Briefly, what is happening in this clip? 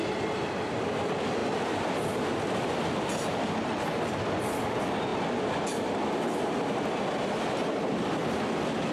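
CSX autorack freight cars rolling past at close range: a loud, steady noise of steel wheels running on the rails.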